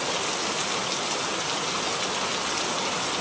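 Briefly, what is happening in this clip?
Steady rainfall, an even hiss of many drops that does not change in strength.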